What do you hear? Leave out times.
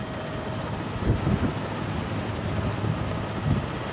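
A small three-bladed wind turbine spinning in the wind, heard as a steady rush with a faint whine, under wind buffeting the microphone.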